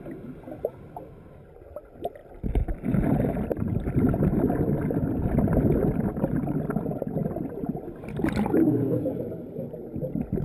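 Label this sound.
bubbles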